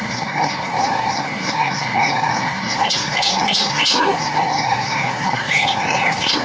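Birds calling: whistled notes that swoop up and down, a steady run of short high chips about three a second, and a few louder sharp chirps about three to four seconds in and again near the end.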